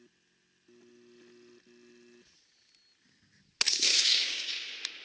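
A single AR-15 service rifle shot about four seconds in: a sharp crack followed by a long fading echo. Before it, a faint steady low hum comes in two short stretches.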